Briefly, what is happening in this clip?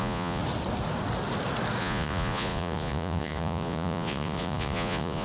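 A few sharp clicks and light taps as asphalt ridge cap shingles are handled on a roof.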